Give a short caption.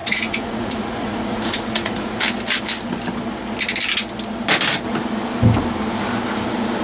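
Rubbing, rustling and light knocks as a white compartment lid and a length of black foam tubing are worked into place around thick battery cables.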